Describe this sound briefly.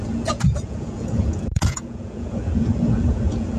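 Heavy rain drumming on a parked vehicle's roof and windshield, heard from inside the cab over the steady low hum of the running vehicle.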